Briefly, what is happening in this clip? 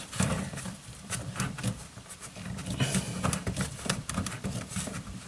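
Irregular light knocks, clicks and rubbing from hands working close to the microphone on a flexible hose's metal nut at a bath tap connection.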